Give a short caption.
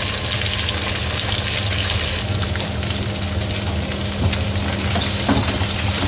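A whole brill sizzling as it pan-fries in hot fat in a frying pan, the sizzle stepping louder and softer a few times. A few light clicks of a spatula against the pan, over a steady low hum.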